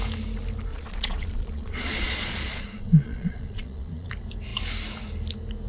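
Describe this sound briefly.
Close-miked wet mouth sounds, sucking and clicking lip smacks, performed as a vampire biting and drinking blood from a neck.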